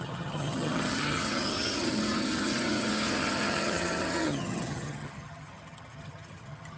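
Supercharged V8 in a 1970s Chevrolet Vega wagon accelerating hard past: the engine's pitch rises over about a second and then holds at high revs. About four and a half seconds in the throttle lifts, and the exhaust note drops away as the car pulls off into the distance.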